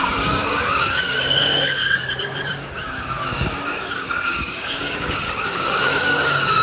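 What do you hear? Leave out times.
Tires of a Chevrolet Silverado pickup squealing continuously as it spins donuts, with the engine running hard underneath.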